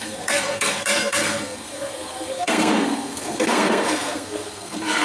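A metal spoon knocking and scraping against a metal kadai (wok) full of grated coconut and jaggery: four quick clinks early on, then louder knocks and scrapes about two and a half and three and a half seconds in and again near the end.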